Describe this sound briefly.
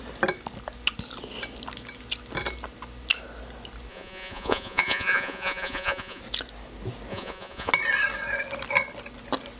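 Close-up eating sounds: a metal spoon clicking and scraping against bowls of pap and beans, with chewing and wet mouth sounds between the clicks.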